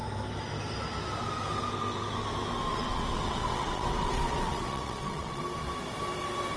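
Subway train arriving in an underground station: a steady low rumble under a whine that falls in pitch over the first few seconds, with steady high ringing tones above. It grows louder to a peak about four seconds in.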